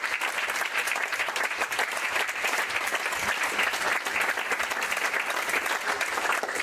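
Audience applauding steadily: dense, continuous clapping at the end of a dance performance.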